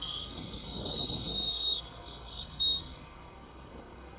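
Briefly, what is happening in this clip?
A motorised two-wheeler riding through city traffic, its engine and the road and wind noise making a steady low rumble.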